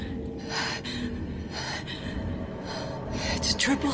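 A woman breathing hard in short, repeated gasps, over a steady low rumble, with a quick falling whistle-like glide near the end.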